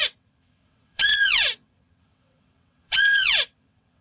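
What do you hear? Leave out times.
Crakes calling.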